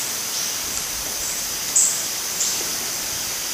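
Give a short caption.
Insect chorus: a steady high-pitched drone with four short, louder high chirps at uneven spacing.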